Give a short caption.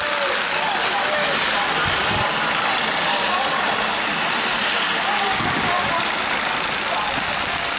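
Outdoor street ambience: a steady wash of traffic noise with people talking in the background.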